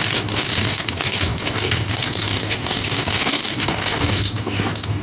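Crumpled packing paper crinkling and rustling as a hand digs through it inside a cardboard box, an irregular run of small crackles that thins out near the end.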